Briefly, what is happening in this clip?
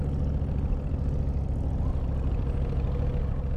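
Motorcycle engine running steadily while riding, a constant low drone with no change in pitch.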